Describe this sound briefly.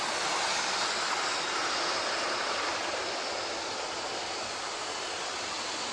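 00 gauge model trains running on the track: a steady whirr of small electric motors and wheels on the rails. It swells each time a train passes close by and fades again, several times over.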